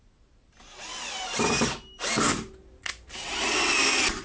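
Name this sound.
jigsaw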